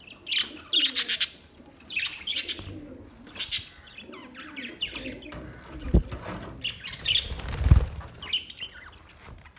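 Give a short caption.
A flock of budgerigars chattering and chirping, with several loud bursts of wing flapping.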